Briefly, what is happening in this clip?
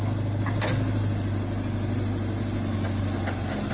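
Caterpillar 422F backhoe loader's diesel engine running steadily under working load as the backhoe digs.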